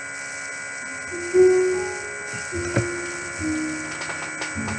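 A steady electrical hum with a thin high whine. About one and a half seconds in, a run of held low notes joins it, each lasting about a second and stepping to a new pitch.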